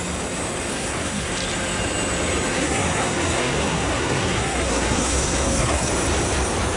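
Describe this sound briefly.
Autorack freight cars rolling past at speed: a steady rumble of steel wheels on rail, with a high-pitched squeal and hiss from the wheels above it.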